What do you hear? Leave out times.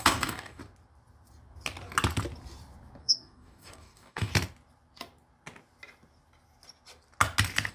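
Wooden handscrew clamps being loosened and taken off a glued-up wooden frame, with four wooden knocks and clunks as the clamps and the frame are handled.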